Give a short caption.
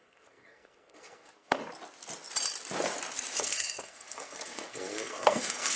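Loose shards of broken picture-frame glass clinking and scraping, with plastic sheeting crinkling, as a frame is lifted and handled.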